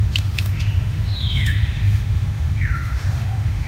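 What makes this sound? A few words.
animal call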